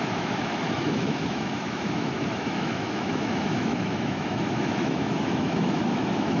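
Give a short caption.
Continuous wash of breaking ocean surf with wind on the microphone, an even, low-heavy rush.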